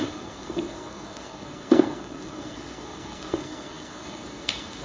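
Thin slices of ribeye sizzling on the hot grill plate of an electric hot pot, with a few sharp clicks of metal tongs as the meat is turned, the loudest about two seconds in.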